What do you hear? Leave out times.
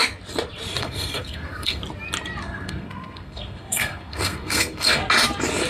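Close-up eating sounds of a mouthful of rice and snail curry being chewed.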